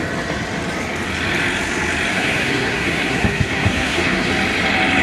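Steady drone of a distant tractor engine, slowly growing louder.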